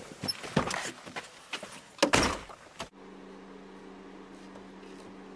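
Car door handling: several knocks and clunks, and a door shutting with a heavy thump about two and a half seconds in. After an abrupt cut, a steady low hum takes over.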